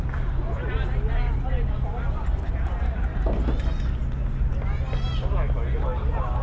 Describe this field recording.
This is a binaural recording. I am walking along the south-west exit of the "open space" in Kennedy Town. There are many people milling about, sitting around the benches, walking along the promenade. You can also hear briefly the waves crashing against the dock next to the promenade. It's a little chaotic, although on this night it was perhaps less crowded than usual. You can also hear a couple arguing in Cantonese.